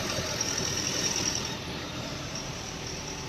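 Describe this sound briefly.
Eicher Pro 2114XP truck's four-cylinder diesel engine running with road noise while driving, heard from inside the cab as a steady drone.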